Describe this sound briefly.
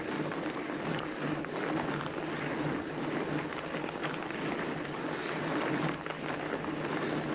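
Fat bike's wide tyres rolling over a packed snow trail: a steady rolling noise with a low hum and fine crackle.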